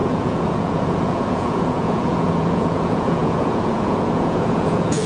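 A 3000-series electric train running along the line, heard from the cab: steady rolling and motor noise with a steady tone through it. A brief hiss comes shortly before the end.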